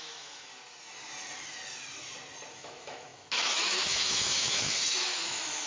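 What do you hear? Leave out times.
Handheld electric power saw started in two bursts.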